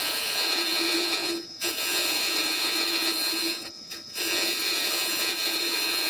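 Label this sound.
wood lathe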